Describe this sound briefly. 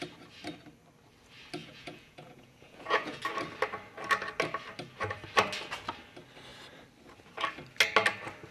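Adjustable wrench clicking, clinking and scraping against a brass pressure relief valve as it is tightened into the air compressor tank, in irregular clusters of metallic clinks.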